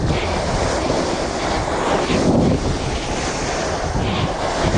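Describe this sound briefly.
Snowboard base and edges sliding over soft, bumpy, sun-cupped spring snow, a continuous rush that swells and eases with the turns, mixed with wind buffeting the microphone.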